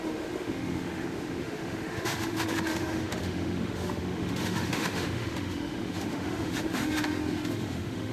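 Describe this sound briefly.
Motor traffic running steadily. Over it come scattered short clinks and knocks of a plastic scoop digging into ice cubes in a cooler and tipping them into a plastic cup.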